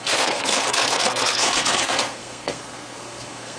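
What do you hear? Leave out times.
Cardboard shoebox being torn and picked at by hand around a ragged hole. Two bursts of rapid crackling.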